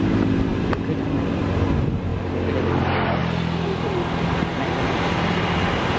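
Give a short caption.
Coach bus diesel engine pulling uphill under load as the bus drives past. Its pitch and loudness shift abruptly a few times, over steady road and tyre noise.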